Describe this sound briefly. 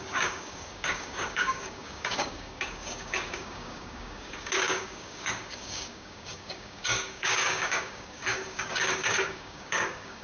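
Flexible corrugated metal exhaust mock-up tubes being handled and pushed into place against a motorcycle engine and frame: irregular metallic clattering and rattling.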